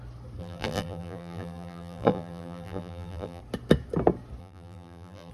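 A metal utensil knocking and clicking against a plate, about half a dozen separate sharp taps, as a garlic clove is pressed and crushed on it. A low steady hum runs underneath.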